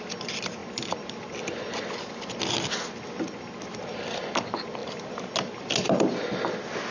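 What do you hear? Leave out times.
Snap ring pliers working a steel snap ring onto the splined shaft of a Kubota RTV 900 CV axle, over its bearing: scattered small metal clicks and handling noises.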